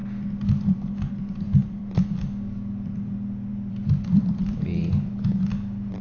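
Computer keyboard keys tapped at irregular intervals, a few separate clicks at a time, over a steady low hum.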